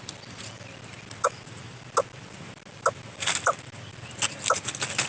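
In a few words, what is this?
bird chick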